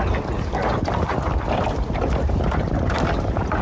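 Wind buffeting the microphone over choppy sea water washing against a small open boat's hull, with irregular small slaps.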